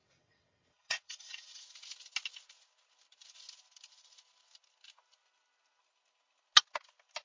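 Hands working on the plastic indoor unit of a wall-mounted split air conditioner: a click, then a couple of seconds of rattling and rustling full of small clicks, and three sharp clicks near the end.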